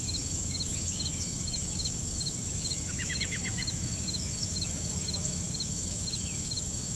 Morning sounds from a field overlooking the Meramec River.
Missouri, United States of America, 11 October 2020